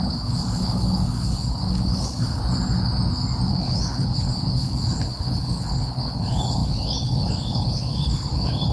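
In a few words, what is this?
insects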